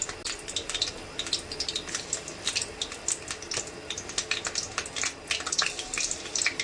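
Cornflour-coated chicken pieces deep-frying in hot oil in a wok, a dense, steady crackling sizzle as more pieces are dropped in one at a time.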